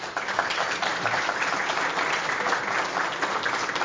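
Audience applauding: a roomful of people clapping, which thins out near the end.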